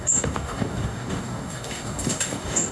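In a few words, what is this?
cardinal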